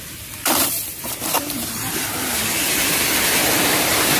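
Two sharp knocks about a second apart, the first louder, then a steady rushing noise of surf and wind.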